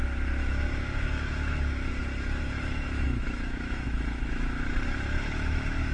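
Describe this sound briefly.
2002 Honda Foreman 450 ATV's single-cylinder four-stroke engine running continuously under load as it pulls through snow. The revs rise and fall several times.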